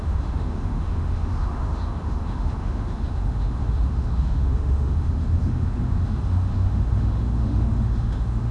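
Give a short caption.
Outdoor ambience: a steady low rumble, like wind on the microphone, with many short, high bird chirps scattered throughout.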